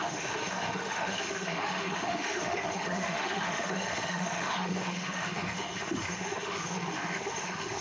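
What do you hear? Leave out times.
Blue motor-driven grinder for organic fertiliser running steadily, with a low hum and a dense rattle as fermented goat manure is tipped into its hopper and ground.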